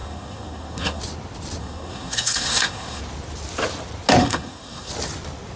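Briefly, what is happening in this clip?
Scattered handling noises and footsteps over dry leaves as building materials are moved by hand.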